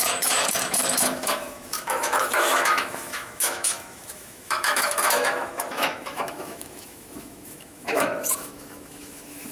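Steel bolts and nuts clinking, knocking and scraping against a galvanised steel fascia bridging bracket and purlin as they are pushed through and done up by gloved hand. The sounds come irregularly, with some metallic ringing.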